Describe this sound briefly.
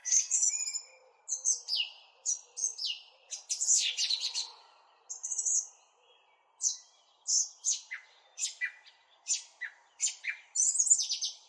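Small birds chirping and twittering in quick, high, short calls and trills, many overlapping, with brief gaps between bouts.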